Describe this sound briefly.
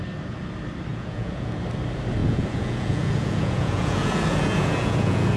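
Road traffic.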